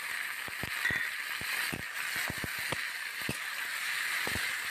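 Chopped tomato, capsicum and onion frying in oil in a steel wok on high flame with a steady sizzle. A metal spatula stirs them, clicking and scraping against the pan at irregular intervals.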